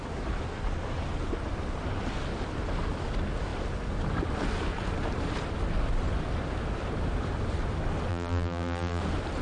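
Steady rush of water and a boat's motor rumbling as it runs across the water, with wind buffeting the microphone.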